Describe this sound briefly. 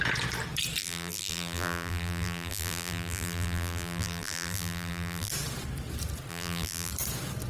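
Wet squelches and sticky crackling of a purple mesh stress ball being squeezed into a tray of slime.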